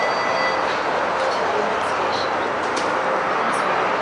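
TTC Flexity Outlook streetcar moving along its track, a steady rolling noise with a faint high whine in the first second and a few light clicks.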